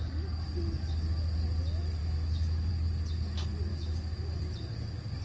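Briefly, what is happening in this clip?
Insects trilling in two steady high tones.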